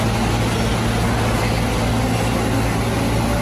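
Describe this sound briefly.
Steady low hum of an electric commuter train standing at the platform.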